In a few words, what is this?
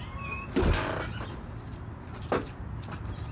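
birds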